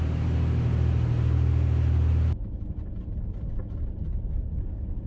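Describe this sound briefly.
Car ferry's engines droning steadily under wind and water noise.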